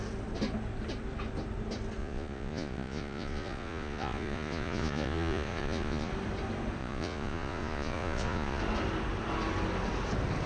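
Steady low rumble of street traffic and motor vehicles, with scattered light clicks and clatter.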